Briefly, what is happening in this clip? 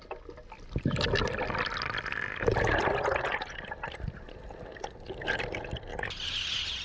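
Underwater sound on a submerged camera: water gurgling and bubbling.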